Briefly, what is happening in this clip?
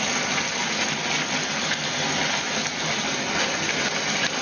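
Kitchen mixer tap running steadily, its stream splashing into a plastic washing-up bowl as it fills. The hot tap is drawn through a combi boiler, and the water is still coming through cold while the boiler warms up.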